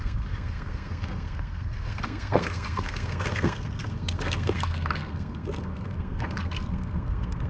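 Water splashing and sloshing against a kayak, with a cluster of small splashes about one and a half to four and a half seconds in, over a steady low rumble.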